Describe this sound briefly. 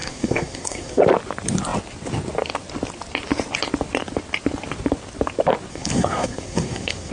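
Close-miked mouth sounds of someone eating a dense matcha and Basque cheesecake dessert: irregular bites, wet chewing and lip smacks, with occasional sharp clicks of a metal fork.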